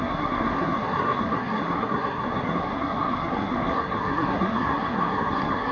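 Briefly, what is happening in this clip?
Aprilia SR 150 scooter's single-cylinder engine running at a steady cruise, mixed with wind and road noise, with a steady high hum over it and no changes in level.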